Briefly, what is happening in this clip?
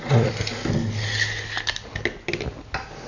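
Handling sounds of a tape measure and carbon-fibre turbine blades on a wooden tabletop.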